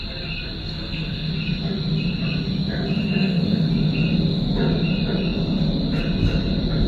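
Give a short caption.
Crickets and other insects chirping.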